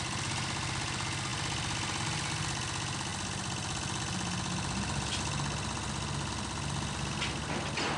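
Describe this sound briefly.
Diesel engine of a Hitachi crawler-crane piling rig running steadily while the pile hammer drives a square concrete pile.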